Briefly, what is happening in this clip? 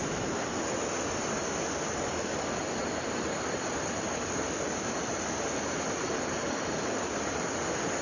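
Steady rushing of a stream flowing over a small rock cascade into a pool, an even hiss with no change.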